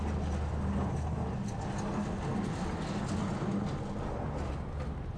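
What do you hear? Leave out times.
Pickup truck driving on snowy roads: steady engine hum with road noise.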